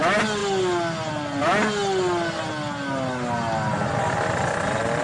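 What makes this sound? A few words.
motorcycle engine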